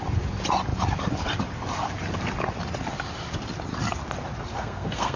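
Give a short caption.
Two English bulldogs wrestling on a raised fabric dog cot: paws and bodies scuffle and knock against the cot.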